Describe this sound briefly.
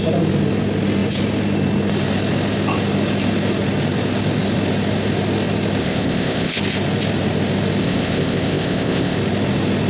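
Steady low electrical hum with a faint high hiss, and a few light clicks and taps scattered through it as the LED bulb and soldering iron are handled during the repair.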